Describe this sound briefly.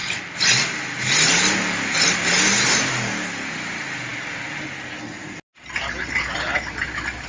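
Chevrolet 327 Turbo-Fire small-block V8, newly got running, revved by hand at the carburetor.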